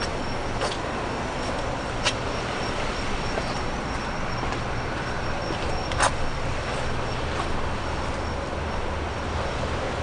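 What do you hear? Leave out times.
A steady low engine hum under a wash of outdoor noise, with voices in the background and a few sharp clicks.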